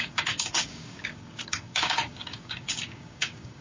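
Computer keyboard typing: irregular short keystrokes, a quick run in the first second, another cluster about two seconds in, and a few single taps near the end.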